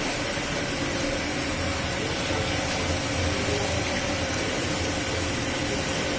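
Steady machinery drone with a constant hum, from the aeration blowers and pumps of a running recirculating aquaculture system. Water pours from a wide outlet pipe into a fish tank under it.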